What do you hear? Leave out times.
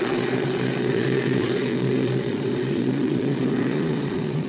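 A field of dirt modified race cars running their V8 engines at racing speed on a dirt oval, loud throughout. The engine notes rise and fall as cars pass.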